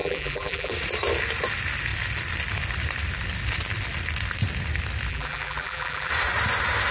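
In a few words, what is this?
frying food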